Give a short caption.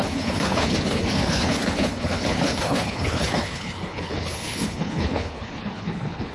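An S-Bahn Rhein-Main electric multiple unit passing close, its wheels clattering over the rail joints.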